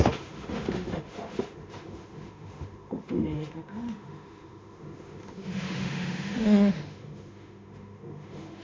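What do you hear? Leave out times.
A jute lunch bag being handled and opened out: irregular rustling and rubbing of stiff fabric with scattered sharp clicks, and now and then a jangle like bangles on the wrist, over a faint steady hum.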